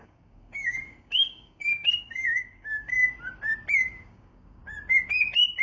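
Cockatiel whistling a tune: a run of clear, separate notes stepping up and down in pitch, a short pause after about four seconds, then a quick run of rising notes near the end.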